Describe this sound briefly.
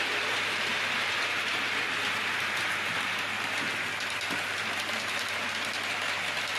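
OO gauge model train, an EFE Southern Electric 'Booster' electric locomotive hauling green coaches, running along the layout track. A steady motor and wheel rumble carries fine rapid clicking of wheels over the rail joints.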